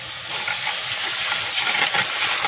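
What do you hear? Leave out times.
Water running from a garden hose into a shallow clay basin while a pet turtle's shell is scrubbed with a plastic brush.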